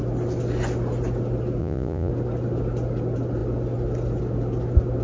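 Room tone: a steady low hum, with faint rustling as the sneakers are handled and two soft low thumps about four and a half seconds in.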